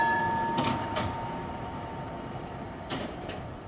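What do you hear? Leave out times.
Level-crossing warning bell.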